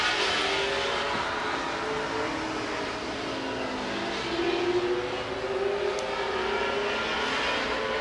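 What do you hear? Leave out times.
Several late model stock car engines running at race speed around an asphalt oval, their wavering engine notes swelling and fading as the cars pass and move away.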